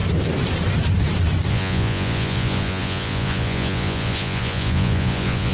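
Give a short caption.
Steady heavy rain.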